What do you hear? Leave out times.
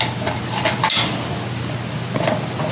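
Dog gnawing a hard chew bone.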